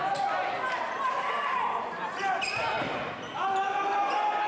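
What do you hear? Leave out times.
Volleyball rally in a gym: several sharp smacks of the ball being served and played, over a crowd of spectators shouting and cheering.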